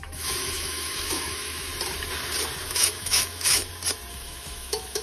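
Stainless mesh strainer scraping and knocking against the rim of an aluminium pressure cooker as raw minced beef is tipped out of it: a steady scraping, then several sharp taps about two and a half seconds in.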